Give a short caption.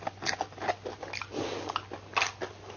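Close-up chewing and biting of crunchy fried fast food, a run of sharp, irregular crunches with mouth sounds between them.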